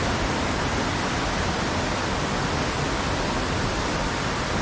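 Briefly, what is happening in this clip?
Mountain creek rushing over rocks and riffles, a steady, even rush of water.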